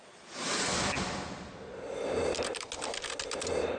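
A swell of rustling noise, then a quick irregular run of about ten clicks from a computer keyboard, cut off abruptly at the end.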